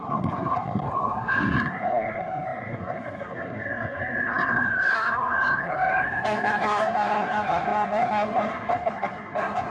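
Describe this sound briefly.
Mechanical siren wailing.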